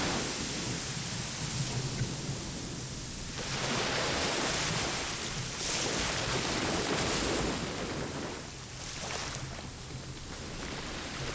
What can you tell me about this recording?
Soundscapes > Nature
WATRSurf-Gulf of Mexico Early Morning Beach Shoreline, strong surf, breaking waves, gulls, 630AM QCF Gulf Shores Alabama Zoom H3VR
Early morning beach shoreline, medium surf, waves crashing.
beach, ocean, shore, surf, water, waves